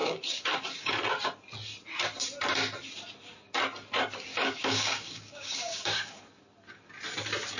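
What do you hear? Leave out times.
Scissors cutting through a paper sewing pattern in runs of quick, closely spaced snips, with short pauses between the runs.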